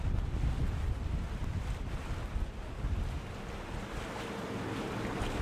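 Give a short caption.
Outboard engines of a passing center-console catamaran running at cruising speed, a steady low hum under the wash of water and wind on the microphone.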